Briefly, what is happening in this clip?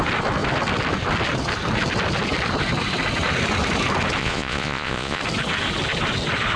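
Wind rushing over the microphone of a motorcycle moving at speed, with the bike's running and road noise beneath it; steady throughout.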